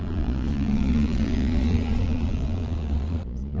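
A motor vehicle running close by: a steady engine hum over road noise, cut off abruptly about three and a half seconds in.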